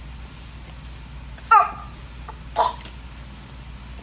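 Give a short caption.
A child's short wordless vocal sounds over a steady low room hum.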